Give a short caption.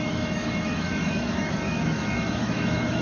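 Steady machine hum and whir with several held tones from a powered-up 2021 Haas ST10Y CNC lathe standing idle, not cutting.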